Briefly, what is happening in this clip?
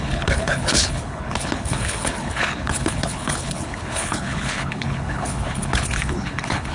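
A long run of punches landing on a body.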